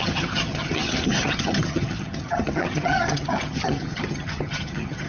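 Cavapoo puppies giving a few short, high whimpers and yips during rough play, clustered around the middle, over scattered light taps and clicks.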